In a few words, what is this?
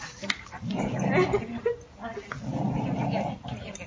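dog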